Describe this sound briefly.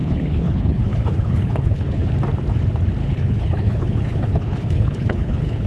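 A small fishing boat's motor running steadily.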